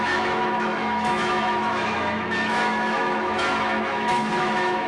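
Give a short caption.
Swinging bronze church bells ringing in full peal, heard from right beside the large Stephanus bell in the bell frame: a dense, irregular run of overlapping strokes over a continuous hum of ringing tones. The recording is made through sound damping.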